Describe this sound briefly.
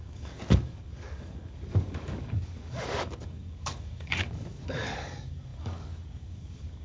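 Metal handcuffs being handled on a wrist: faint scattered clicks and chain rattles.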